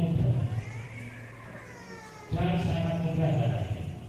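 A man singing unaccompanied into a handheld microphone, drawing out long held notes: one phrase ends about a second in, and after a quieter stretch another begins about two and a half seconds in.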